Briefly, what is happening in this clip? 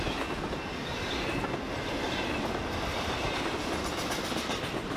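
A BNSF train's cars rolling past at a steady pace, a continuous rumble with the clickety-clack of wheels over the rails and a faint high squeal of wheels at times.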